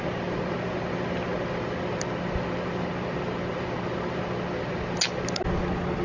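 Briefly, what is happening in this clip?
A steady low mechanical hum.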